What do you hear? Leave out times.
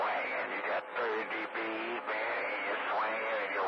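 A man's voice coming through a CB radio receiver on channel 28, carried in on long-distance skip: narrow-band and hard to make out.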